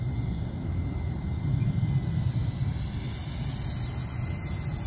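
Electric radio-controlled P-38 Lightning model's twin motors and propellers on a low approach pass, a faint thin whine with a rising whoosh that grows louder over the second half as the plane closes in. Wind rumbles on the microphone underneath.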